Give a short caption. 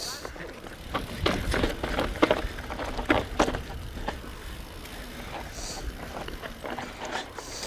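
Mountain bike descending rough dirt singletrack: tyres rolling over dirt and rock, with frequent sharp rattles and knocks as the bike hits bumps.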